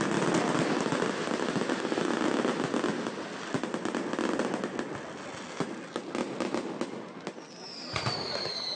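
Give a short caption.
Aerial fireworks display: a rapid, dense barrage of bangs and crackles as shells burst overhead.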